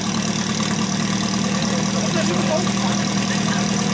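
Portable fire pump's engine running steadily during a firefighting-sport attack, a constant even hum.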